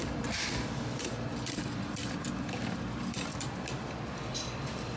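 Plastic K'nex rods and connectors clicking and clacking as they are handled, a scatter of light irregular clicks with the strongest about half a second in.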